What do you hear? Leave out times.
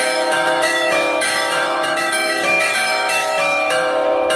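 A set of five bronze church bells tuned in C plus a small sonello, hung still and struck by clappers pulled on ropes: a fast, continuous Reggio Emilia-style sbacioccata pattern.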